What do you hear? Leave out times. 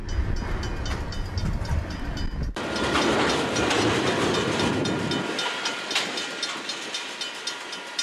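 Slow freight train of tank cars rolling by.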